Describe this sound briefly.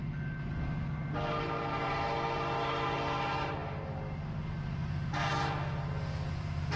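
Approaching CN freight train's diesel locomotive sounding its horn for the level crossing.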